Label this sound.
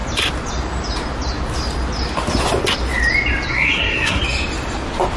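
animal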